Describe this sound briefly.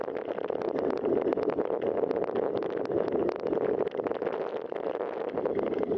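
Bicycle tyres rolling along a dirt trail: a steady rumble with many small irregular crackles and rattles from bumps and grit.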